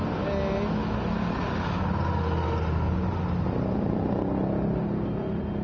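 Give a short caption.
Street traffic: motor vehicles running along the road close by, a steady mix of engine rumble and road noise that swells as vehicles pass.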